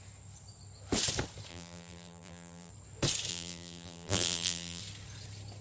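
Three hard strikes of a long-handled tool against a freestanding Wavemaster heavy bag: one about a second in, one about three seconds in and one a second after that. Each is a sharp crack that trails off over a fraction of a second, and the first and last are followed by a quick second knock.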